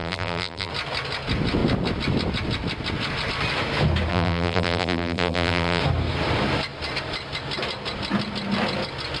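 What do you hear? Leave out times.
Kobelco SK200 hydraulic excavator's diesel engine running under working load, its note rising and falling as the boom swings, dumps and digs. Rock clatters against the bucket and into the dump truck's bed.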